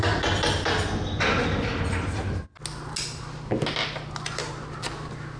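A run of sharp metallic clicks and knocks at a tiger's cage, around the bars and the keeper's metal injection pole. After a brief break come lighter clicks and handling sounds from a desk, where a vaccine label is being stuck into a record card, over a low steady hum.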